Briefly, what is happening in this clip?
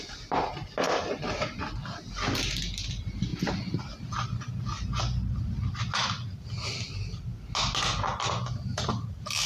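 Hand work on a Subaru lawnmower engine's recoil starter: irregular clicks, knocks and scrapes of a screwdriver against the plastic pulley and starter cover as it is reassembled.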